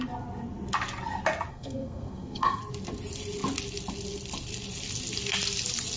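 Butter melting and sizzling in hot oil in a non-stick kadai, pushed around with a wooden spatula that knocks against the pan a few times early on. The sizzle builds from about halfway through as the butter foams.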